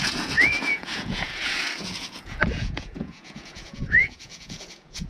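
Wind buffeting the microphone, with low knocks and thumps of movement and a quick run of clicks near the end. Two short rising whistles, about half a second in and again about four seconds in.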